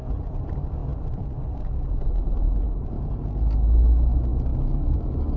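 Steady low rumble of a car driving along a road, with engine and tyre noise heard from a dashcam inside the car, swelling a little about four seconds in. A sharp click sounds just before the end.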